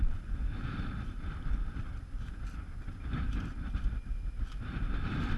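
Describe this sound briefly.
Wind buffeting the microphone in gusts over the steady hum of a model airplane's motor and propeller.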